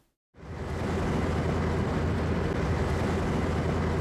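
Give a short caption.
Boat engine running steadily with a low hum, starting after a moment of silence.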